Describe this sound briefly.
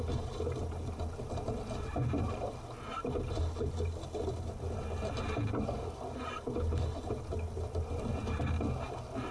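Single sculling boat being rowed.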